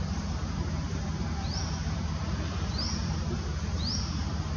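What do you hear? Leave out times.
Outdoor insect chorus.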